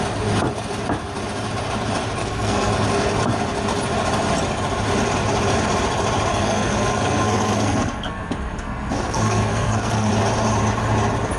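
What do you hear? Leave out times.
Wood lathe running.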